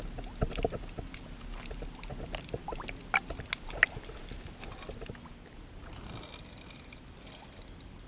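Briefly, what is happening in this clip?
Muffled water sounds heard through a camera held underwater beside a kayak.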